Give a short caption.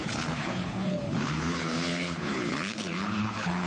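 Freestyle motocross dirt bike engines revving.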